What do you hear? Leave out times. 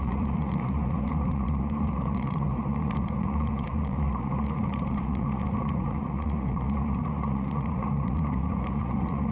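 Steady rush of airflow over the wing-mounted camera of a hang glider in flight at about 25 mph, with faint scattered ticks throughout.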